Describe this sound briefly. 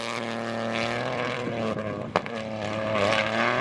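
Rally car engine working hard.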